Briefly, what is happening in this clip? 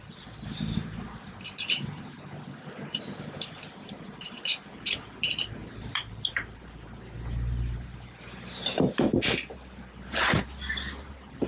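Irregular metal clinks and knocks of drum brake shoes and return springs being worked onto a 1955 Fordson Major's rear brake backing plate.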